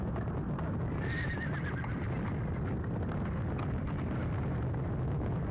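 A group of horses galloping, their hooves drumming in a dense, continuous beat on dry ground, with one horse whinnying about half a second in.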